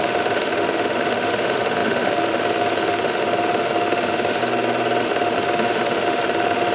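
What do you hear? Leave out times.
Film projector running: a steady mechanical whir and fast clatter over a constant hum, unchanging throughout.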